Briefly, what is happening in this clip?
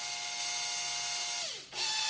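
Power drill spinning a skateboard-grip-tape foam hone on a flexible extension, roughing up the inside of a coolant fitting bore so adhesive will bond. Clicks and knocks of the tool against the engine parts come first.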